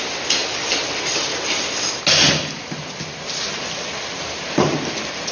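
Two sharp knocks: a loud one about two seconds in and a lighter one with a short ring about four and a half seconds in, over a few faint ticks.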